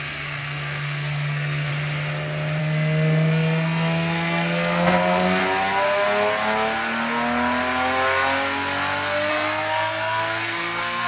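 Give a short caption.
Nissan 370Z Nismo's 3.7-litre VQ37VHR V6, fitted with a Vortech centrifugal supercharger, making a full-throttle pull on a chassis dyno. The engine note climbs in several steps, dropping back at each shift.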